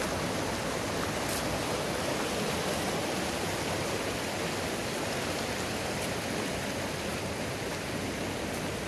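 Steady rush of a shallow, rocky mountain river running over rapids.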